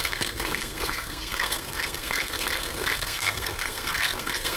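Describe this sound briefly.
Gloved hands handling copper pipe fittings.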